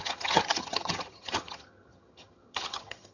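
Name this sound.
booster pack wrapper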